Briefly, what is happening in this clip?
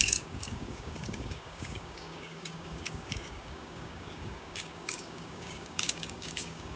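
Small die-cast toy cars set down on asphalt and nudged into a row, making scattered light clicks and scrapes as they touch the pavement and each other.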